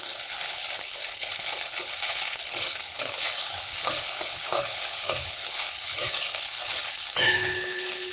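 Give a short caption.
Leftover rice being stir-fried in an iron karahi, sizzling steadily, while a steel spatula scrapes and knocks against the pan.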